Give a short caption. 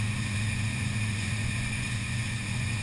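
2001 BMW E39 M5's V8 heard through a muffler-delete exhaust with a Tubi X-pipe, cruising with a steady low drone, recorded close to the tailpipes.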